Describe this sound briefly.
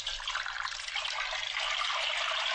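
Raw chicken drumsticks being rinsed by hand in a stainless steel bowl of water: splashing and dripping.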